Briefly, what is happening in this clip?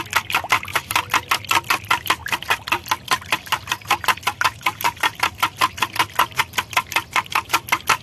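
Wire whisk beating a liquid egg-and-milk mixture in a glass bowl.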